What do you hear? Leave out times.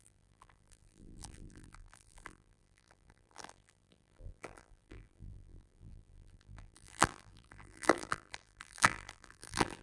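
Soft foam clay being pried and torn out of a clear plastic tray by hand: irregular crackly tearing and crinkling, coming in bunches with quieter gaps between.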